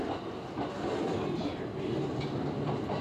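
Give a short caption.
Running noise heard inside a JR West 227 series electric train: a steady rumble with wheels clicking over the rail joints.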